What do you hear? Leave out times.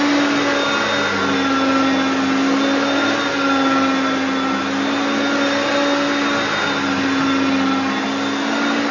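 Hoover Concept One self-propelled upright vacuum cleaner running steadily as it sucks up clumps of dryer lint from a rug, its motor pitch wavering slightly.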